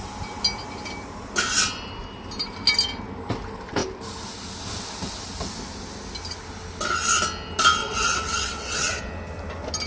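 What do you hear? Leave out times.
Scattered clinks, knocks and scrapes of objects being handled.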